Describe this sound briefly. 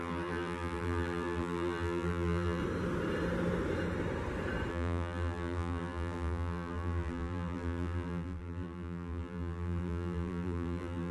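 A train passing.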